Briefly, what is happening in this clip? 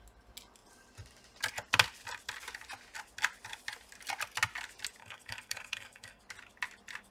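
Small screws being driven back into a laptop's plastic bottom case with a precision screwdriver.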